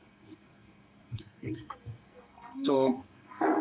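A man speaking Bengali in short phrases, with a single sharp click about one and a half seconds in.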